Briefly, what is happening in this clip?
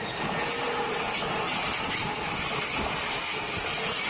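ICE 2 high-speed train, two units coupled, rolling past on curved track.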